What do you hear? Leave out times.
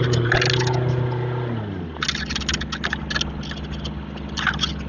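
Tractor engine running steadily as the tractor pulls away.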